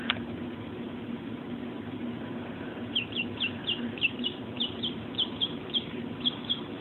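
Mallard duckling peeping: a run of short, high, falling peeps, about four a second, starting about two and a half seconds in, over a steady low hum.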